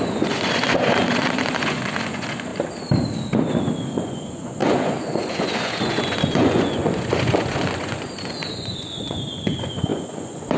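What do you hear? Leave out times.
Aerial firework rockets going off in a dense, continuous run of bangs and crackling.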